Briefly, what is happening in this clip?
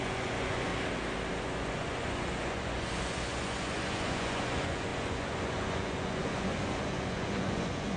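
Lisbon yellow Remodelado tram rolling past close by, its steel wheels running on street-embedded rails with a steady rumble amid street traffic.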